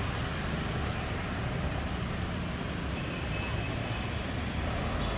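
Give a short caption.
Intercity coach's diesel engine running as the bus is dispatched, a loud, steady low rumble.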